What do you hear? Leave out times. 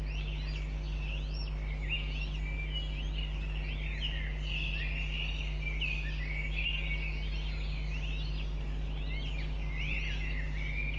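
Newly hatched northern goshawk chicks cheeping in a dense, continuous run of thin, high peeps as they beg while being fed, over a steady low hum.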